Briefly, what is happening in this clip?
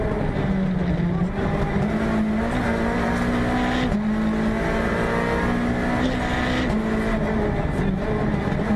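Peugeot 206 Group A rally car engine at full attack, heard from inside the cabin: the revs climb hard and drop sharply at each gear change, dipping lower several times under braking for corners, over steady tyre and road noise.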